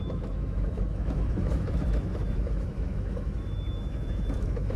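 Loaded goods truck being driven: steady diesel engine and road rumble, with scattered clicks and rattles.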